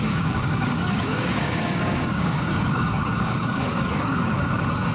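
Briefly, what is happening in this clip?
Many sport motorcycle engines running and revving together, their pitch rising and falling over and over.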